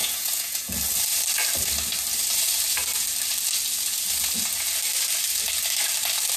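Chopped onion scraped with a knife off a wooden chopping board into hot oil in a stainless steel pan, sizzling as it lands, with short scrapes and taps of the knife on the board. The sizzle strengthens about half a second in as more onion drops into the oil.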